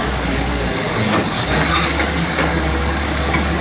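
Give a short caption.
Diesel engine of a Hitachi hydraulic excavator running steadily under load while it loads soil into a dump truck.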